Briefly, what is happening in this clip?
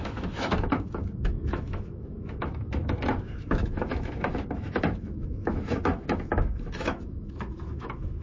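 Zinc sheet-metal flashing being handled and fitted on a roof: irregular clanks, taps and knocks of the metal against the battens and tiles.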